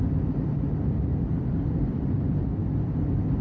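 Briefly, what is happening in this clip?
Steady low drone of an Airbus A321's jet engines and airflow heard inside the passenger cabin as the airliner climbs after takeoff.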